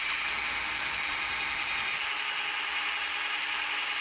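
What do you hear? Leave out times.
Cordless drill spinning a sanding disc against an axe blade, grinding the edge: a steady motor whine with a harsh abrasive hiss.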